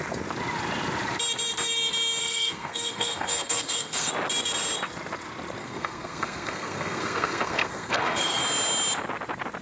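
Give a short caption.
Vehicle horn honking in street traffic.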